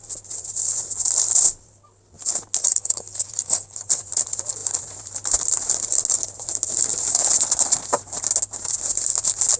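Plastic laminating pouch crackling and ticking irregularly as an A3 pouch laminator's rollers draw it through, on a second pass to press out bubbling. The crackle breaks off briefly about one and a half seconds in, then runs on.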